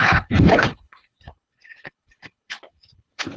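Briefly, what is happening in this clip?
Heavy wooden blocks being dragged and slid across a rough concrete floor.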